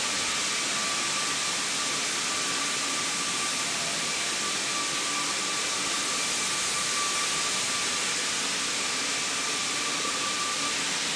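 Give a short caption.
Biscuit production line machinery running: a loud, steady hiss of conveyors and motors with a constant whining tone over it.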